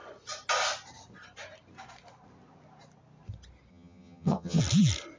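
A quiet pause with a few faint clicks and a short breathy puff about half a second in, then near the end a click and a brief breathy vocal sound with two short rising-and-falling hums.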